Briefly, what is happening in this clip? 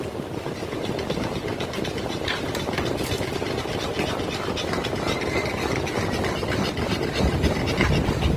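Pug in labour panting rapidly and steadily, the fast, breathy panting of a whelping bitch.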